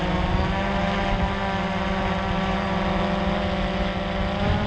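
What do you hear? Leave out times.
DJI Phantom quadcopter's four electric motors and propellers buzzing in flight, heard close up from the camera the drone carries. The pitch of the whine shifts up and down as the motors speed up and slow to steer.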